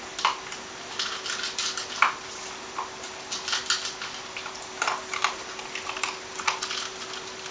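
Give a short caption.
Cavalier King Charles Spaniel puppies at play.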